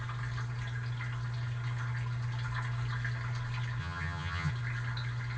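Water spraying and splashing onto dishes inside a running dishwasher, heard from within the wash tub, with many small drips and patters over the steady low hum of the dishwasher's wash pump.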